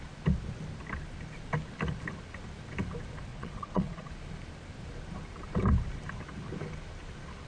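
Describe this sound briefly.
Choppy water lapping and slapping against a plastic fishing kayak's hull, with irregular knocks and clicks from the boat and tackle.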